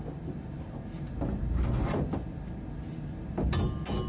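Knocks, bumps and scraping against wooden boat planks as someone clambers through a cramped hold with a handheld phone, over a steady low rumble. The knocks come in two clusters, around the middle and near the end.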